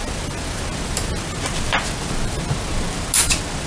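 A few faint clicks and taps as gloved fingers work the display's ribbon-cable connector on a tablet's board, trying to seat it: a soft tap about halfway and a sharper click near the end, with fainter ticks between and little else.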